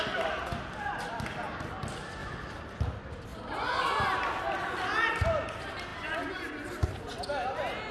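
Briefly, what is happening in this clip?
Players' voices talking and calling in a large indoor sports hall, with scattered dull thuds of volleyballs being hit and bouncing on the court floor.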